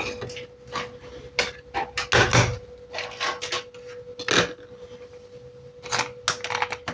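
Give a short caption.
Small hard-plastic miniature toy kitchen pieces being handled and set down on a table: an irregular series of sharp clacks and taps.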